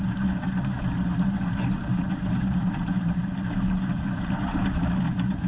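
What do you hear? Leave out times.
Steady running noise of the 15-inch-gauge steam locomotive 'Northern Rock' on the move, heard close up from the cab side. It is a continuous low mechanical rumble, with no distinct beats or whistle.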